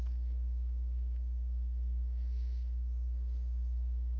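Steady low electrical hum, like mains hum picked up by the recording setup, with no other sound of note.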